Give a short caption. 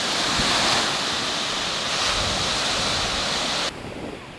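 Wind-driven surf breaking on a sandy lake beach.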